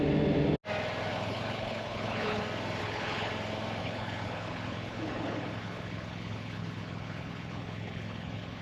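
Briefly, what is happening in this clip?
John Deere mowers running.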